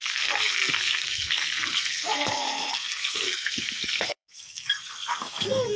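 Chicken leg pieces and sliced onions sizzling and crackling in hot oil in an iron kadai. The sound cuts out abruptly twice, once right at the start and once about four seconds in.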